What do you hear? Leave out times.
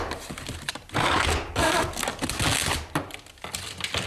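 Cardboard shipping box being handled and opened by hand: irregular thunks and knocks as it is shifted about, with stretches of scraping and rustling cardboard as the flaps are pulled open.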